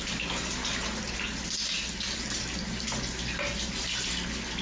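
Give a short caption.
Water spraying from a handheld shower head onto a chrome shower mixer and tiled wall, rinsing off the lemon used to clean it. The spray starts suddenly and splashes unevenly.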